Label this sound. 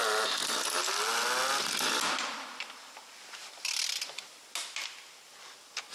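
air wrench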